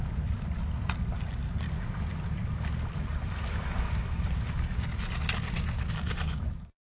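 A low steady rumble of wind on the microphone, with a few clicks and light crinkling as plastic seasoning sachets are torn open over a pot of noodles. The crinkling grows denser toward the end, then all sound cuts off abruptly.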